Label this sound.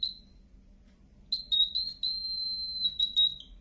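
buzzer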